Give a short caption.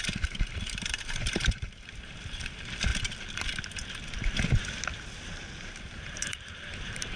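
Mountain bike riding fast down a dirt forest trail: tyres rumbling over the ground with uneven low buffeting, and frequent sharp knocks and rattles as the bike hits bumps.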